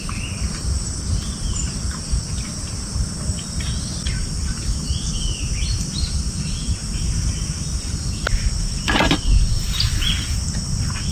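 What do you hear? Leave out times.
Forest ambience: a steady high insect drone with scattered bird chirps and two runs of rapid repeated calls.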